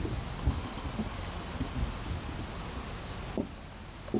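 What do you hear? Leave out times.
Steady high-pitched trill of insects.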